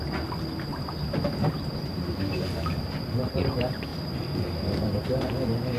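Insects droning in a steady, unbroken high-pitched whine, with faint clicks and distant voices underneath.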